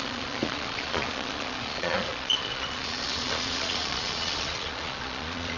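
Empty glass beer bottles knocking and clinking a few times as they are carried and set down on a concrete sink, one clink ringing briefly, over a faint steady hum.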